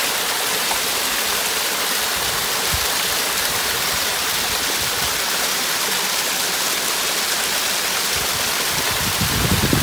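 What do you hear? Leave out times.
A small waterfall: water cascading steadily down over rocks, an even rushing splash.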